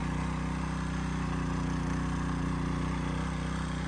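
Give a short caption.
Small petrol walk-behind rotary tiller running steadily under load as its tines churn the soil.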